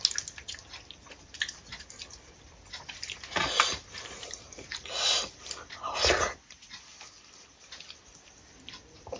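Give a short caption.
Close-miked eating: wet chewing of rice and dal, with the soft squelch of fingers mixing rice and dal on a steel plate.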